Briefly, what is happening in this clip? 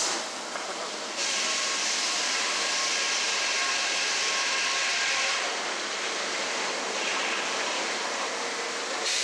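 Sawmill head rig working a log, heard from inside the sawyer's cab: a steady, loud mechanical din of the carriage and headsaw.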